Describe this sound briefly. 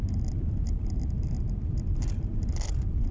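Steady low road rumble heard inside a car driving on a snow-packed road, with scattered short crackles and ticks over it.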